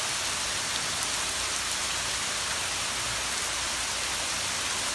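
Heavy rain pouring down steadily on a paved driveway, an even hiss with no breaks.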